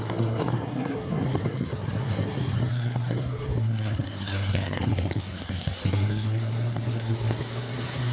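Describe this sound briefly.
Motorcycle engine running steadily while riding through shallow muddy floodwater, with water splashing and rushing around the wheels.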